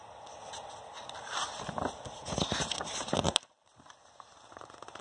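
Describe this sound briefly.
A picture book's paper page being turned by hand.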